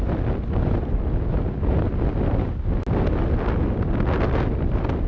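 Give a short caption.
Wind rushing over a helmet-mounted action camera's microphone on a fast mountain bike descent, mixed with tyre noise on a dirt trail. Irregular knocks and rattles come from the bike going over bumps.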